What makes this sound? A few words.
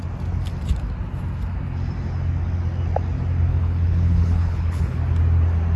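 vehicle engine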